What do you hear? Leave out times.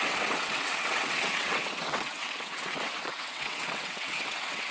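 A mountain bike riding over a dry dirt and gravel trail: a steady crunching hiss from the tyres, with the bike rattling and clicking over bumps.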